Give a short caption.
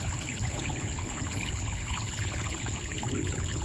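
Creek water flowing and trickling over rocks, a steady rush that swells gently now and then.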